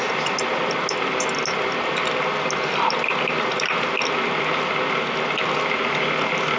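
Keurig K-Café brewer pouring a hot coffee shot in a thin stream onto ice in a glass: a faint steady machine hum with scattered small crackles and drips as the ice cracks under the hot coffee, and a sharper click about three and a half seconds in.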